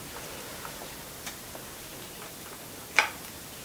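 Scattered light clicks and taps from a hand working oil pastel on paper over a drawing board, irregularly spaced, with one sharper click a little after three seconds in, over faint room hiss.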